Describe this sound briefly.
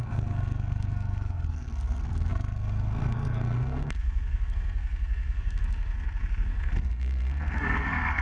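Suzuki King Quad 750 ATV's single-cylinder engine running at a steady idle.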